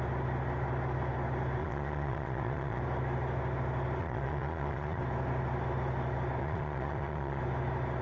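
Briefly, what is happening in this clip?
Heavy truck engine idling steadily: a low, even drone that does not change.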